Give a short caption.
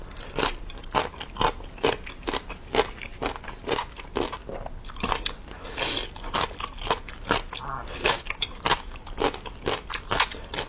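A person chewing and biting into spicy noodles and small shrimp, close to a clip-on microphone: a steady run of wet mouth clicks and crunches.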